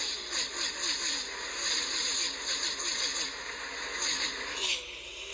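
Racing car engines at speed, a pack of cars passing with the pitch falling again and again as each goes by, cutting off suddenly near the end.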